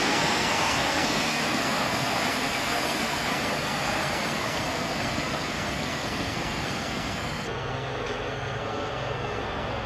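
Steady rushing rumble of a train rolling through the station, slowly fading. About seven and a half seconds in it cuts to quieter station background with a low hum.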